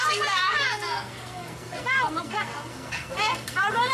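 Young women's high-pitched voices talking and exclaiming excitedly, quieter for a moment about a second in, over a steady low hum.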